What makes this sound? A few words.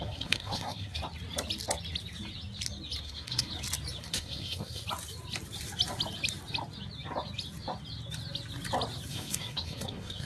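chick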